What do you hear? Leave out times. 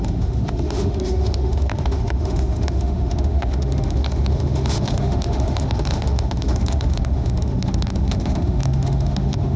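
A car driving on a snow-packed road, heard from inside the cabin: a steady low rumble from the engine and tyres, with many sharp ticks and clicks throughout.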